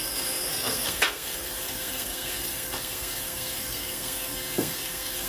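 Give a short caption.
Power rolling mill running with a steady hum and a fast, high chatter while a hot damascus billet is rolled between its rollers.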